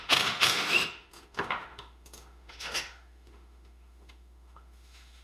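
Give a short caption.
Cordless DeWalt impact driver hammering bolts tight in several bursts.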